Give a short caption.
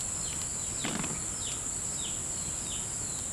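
A steady, high-pitched insect chorus drones throughout. Over it come scattered soft snaps and leaf rustles as green chili peppers are picked from the plants by hand.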